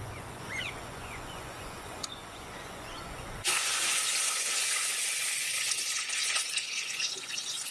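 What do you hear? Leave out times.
Water sounds with birds chirping now and then.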